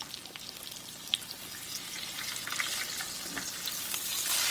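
Pork belly chunks frying in shallow oil in a skillet, a steady sizzle with fine crackles as the pieces are turned with metal tongs. There is one sharp click about a second in, and the sizzle grows louder near the end. The pork is nearly done and browned, so it hardly spatters anymore.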